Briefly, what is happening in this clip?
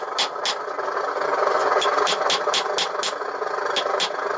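Hand hammer striking hot 5160 steel on an anvil during forging.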